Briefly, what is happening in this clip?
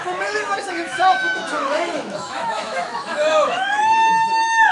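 People's wordless vocal sounds.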